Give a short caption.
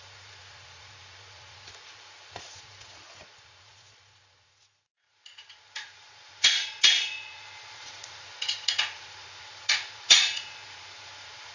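A ball-pein hammer strikes a steel drift to gently tap a new ball bearing's race into the crank housing, seating it evenly.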